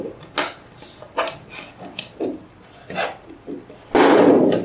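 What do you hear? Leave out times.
Small neodymium magnet balls clicking together and rattling against each other and the tabletop as strips of them are snapped into place and slid along.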